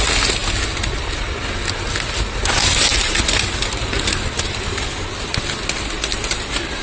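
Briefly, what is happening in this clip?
Scattered rustles and small clicks in dry leaf litter and undergrowth.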